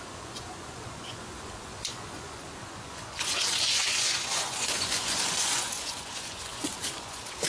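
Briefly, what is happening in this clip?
Ruike LD43 multitool.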